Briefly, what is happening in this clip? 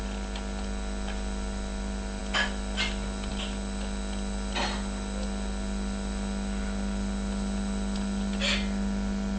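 Steady electrical hum, with a handful of faint short clicks scattered through it.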